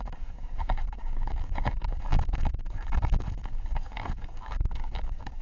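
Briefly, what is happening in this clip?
Loud, dense clatter and rattling of a downhill mountain bike rolling fast over a loose, rocky gravel trail, with a heavy rumble of wind buffeting the microphone underneath.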